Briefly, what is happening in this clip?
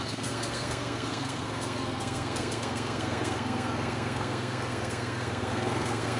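Farm vehicle engine running steadily while driving across a pasture.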